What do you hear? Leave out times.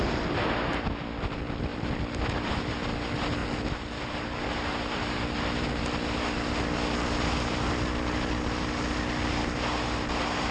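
2015 Honda Grom's 125 cc single-cylinder engine with a Pro Circuit exhaust running at a steady cruise. Wind rushes loudly over the camera's microphone and covers much of the engine note.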